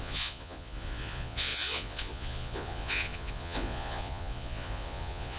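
Plastic zip tie being pulled tight in a few short rasps, the longest about one and a half seconds in, followed by a sharp click.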